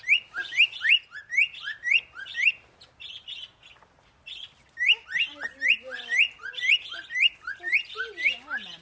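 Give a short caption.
A bird calling.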